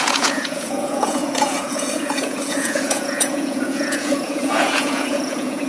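Dry spice powder poured from a steel tin into a plastic bowl and worked by hand, soft rustling and sifting, with a sharp tick of the tin about halfway through and a second pour near the end. A steady low hum runs underneath.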